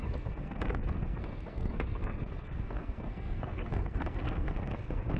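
Heavy wind buffeting on the microphone of a camera mounted on a moving road bicycle, with scattered sharp ticks through it.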